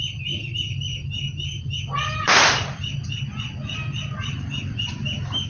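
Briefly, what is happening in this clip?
Birds chirping and calling, chickens among them, over a steady high chirring.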